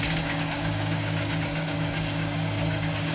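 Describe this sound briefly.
New Holland VL660 grape harvester working a vine row: its engine runs steadily under a regular low throb.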